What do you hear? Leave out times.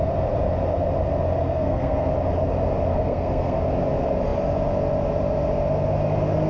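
Can-Am Maverick X3 XRC Turbo RR's turbocharged three-cylinder Rotax engine running at road speed, heard from inside the enclosed cab, with road noise underneath.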